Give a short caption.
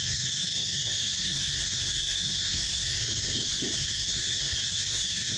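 Loud, steady insect chorus: a high-pitched drone that holds without a break.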